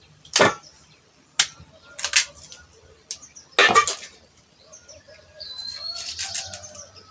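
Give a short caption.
Potatoes being peeled with a knife and dropped and rinsed in a metal pot of water: scattered clicks and scrapes with short splashes and drips.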